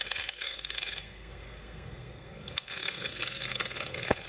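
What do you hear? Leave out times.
Electric arc welding.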